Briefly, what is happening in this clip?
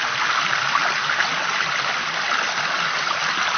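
Forest ambience of insects buzzing steadily at a high pitch with short falling bird chirps.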